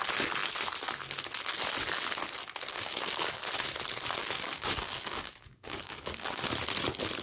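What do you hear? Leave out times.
Plastic packaging crinkling as it is unwrapped and handled: a clear plastic bag and a strip of small zip-lock sachets holding round diamond-painting drills. It comes in irregular spurts.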